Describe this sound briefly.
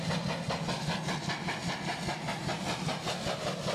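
Sierra Railway No. 3, a ten-wheeler steam locomotive, working hard upgrade with rapid exhaust chuffs as it and its coaches roll past.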